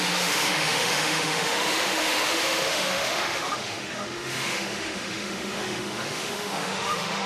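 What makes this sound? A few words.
race car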